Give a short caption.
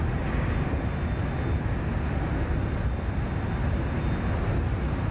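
Running noise of a JR West local electric train at speed, heard from the front of the train: a steady rumble of wheels on the rails and the running gear, with a faint thin whine that comes and goes.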